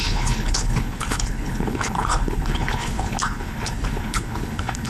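A man biting into and chewing a mouthful of steak burger with bacon and onion rings: an irregular run of small crunching clicks.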